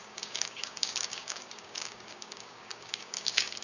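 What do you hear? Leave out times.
Cadbury Crunchie bar's wrapper crinkling and tearing as it is pulled open by hand.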